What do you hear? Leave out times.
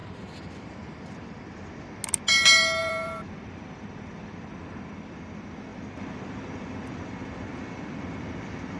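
Steady road and engine rumble heard from inside a moving car's cabin.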